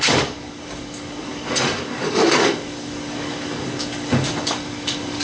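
Coloured marking tape pulled off the roll and wrapped around a flagpole: a short, sharp rip about a quarter second in and a softer one about two and a half seconds in, over a steady low hum.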